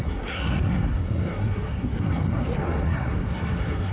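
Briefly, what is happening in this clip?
Sukhoi Superjet 100's twin PowerJet SaM146 turbofan engines heard in flight.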